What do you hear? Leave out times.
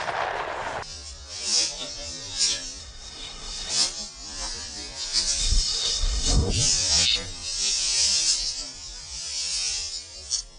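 Footsteps and rustling through tall dry grass.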